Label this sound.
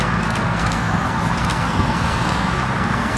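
diesel locomotive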